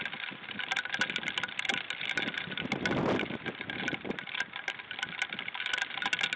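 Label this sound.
rain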